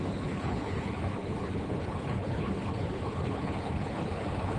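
Escalator running: a steady mechanical rumble with a faint steady hum above it.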